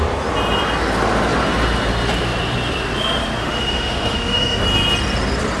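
Street traffic ambience: a steady low vehicle rumble and hiss, with several long, high-pitched tones sounding on top of it, each up to a second or so.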